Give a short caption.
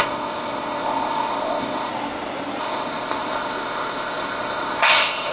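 A stainless steel ladle and wire skimmer clink against a stockpot and a metal bowl as boiled chicken pieces are lifted out of the broth.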